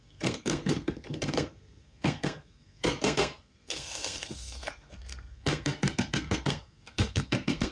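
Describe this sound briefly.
Hands opening cardboard toy packaging and handling a clear plastic blister tray: repeated bursts of rustling, scraping and clicking.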